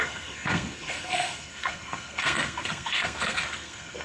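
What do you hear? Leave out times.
Wooden plank door of a forest hut being shut and fastened by hand: short knocks, taps and rattles of wood, in small clusters.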